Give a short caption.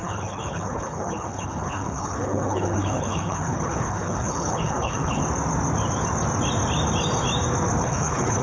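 Night insect chorus: crickets keep up a continuous high-pitched trill.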